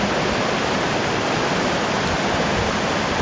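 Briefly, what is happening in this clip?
River rapids rushing through a narrow rock gorge: a steady, even roar of white water, with a few faint low bumps now and then.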